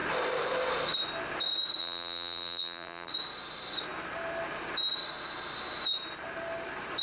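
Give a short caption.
Bridgeport milling machine drilling cast aluminium with a 5/8-inch drill bit, the spindle running a little fast for this drill.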